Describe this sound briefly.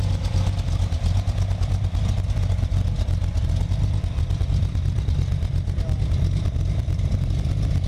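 Loud, steady car engine rumble with a deep, fast-pulsing exhaust note. It starts abruptly and keeps on without a break.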